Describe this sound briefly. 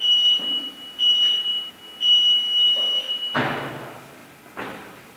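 Gym interval timer beeping a countdown.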